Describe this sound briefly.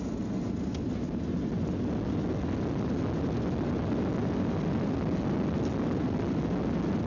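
Jet engines of a Boeing 737-800, CFM56 turbofans, heard from inside the cabin by the wing.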